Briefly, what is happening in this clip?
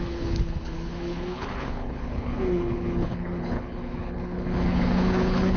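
An engine running steadily, its low hum wavering and dipping slightly in pitch a few times, over a continuous rumbling noise.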